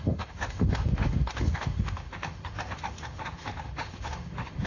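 A carriage horse's hooves clip-clopping at a walk on cobblestones, over the low rumble of the wagon rolling along, heard from inside the canopied wagon. The hoof knocks are loudest in the first couple of seconds and then grow quieter.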